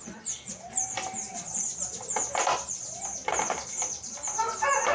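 A run of sharp clicks and knocks from hands working at a plastic solar charge controller mounted on a wooden wall, with small birds chirping throughout and a rooster starting to crow near the end.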